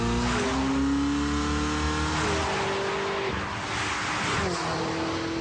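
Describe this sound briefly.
Car engine accelerating hard through the gears: the note climbs steadily, drops sharply at each upshift and climbs again, several times over.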